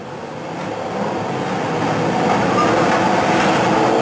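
A pack of BriSCA F1 stock cars' V8 engines revving as the race gets under way, growing steadily louder.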